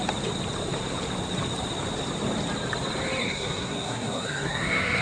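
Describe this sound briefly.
Outdoor forest ambience: a constant high-pitched insect drone over a steady hiss, with three short high chirps spread through it.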